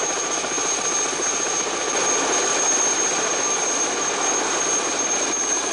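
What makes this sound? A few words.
helicopter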